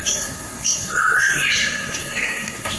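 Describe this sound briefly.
Birds chirping and calling.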